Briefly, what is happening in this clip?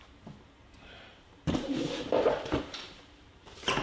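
A cardboard jigsaw puzzle box being picked up and handled on a table.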